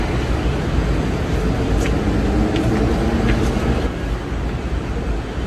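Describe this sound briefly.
Outdoor city ambience: a steady low rumble of distant traffic.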